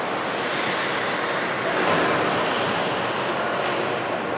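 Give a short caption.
Steady rink noise of skates scraping on ice.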